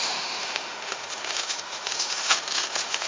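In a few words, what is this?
vegetation rustling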